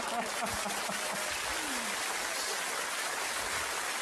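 A man laughing in a quick run of short 'ha-ha' laughs at the start, over a steady wash of audience applause and laughter from a cabaret stage recording that carries on throughout.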